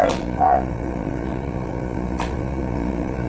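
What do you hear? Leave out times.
Three short calls from a household pet.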